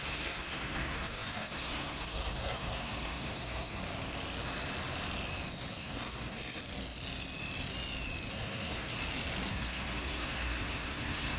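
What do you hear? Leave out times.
Quadcopter's electric motors and propellers whining at a steady high pitch.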